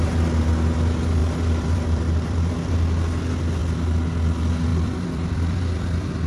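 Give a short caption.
Kubota rice combine harvester's engine and threshing machinery running steadily under load while cutting rice, with a constant low hum over a broad mechanical rush.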